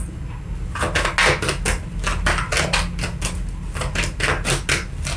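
A deck of tarot cards being shuffled by hand: a quick, irregular run of card clicks and slaps, about five a second, starting about a second in.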